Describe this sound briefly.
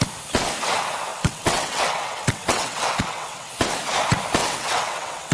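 Brothers Pyrotechnics Firedrake 500-gram, 36-shot cake firing shot after shot.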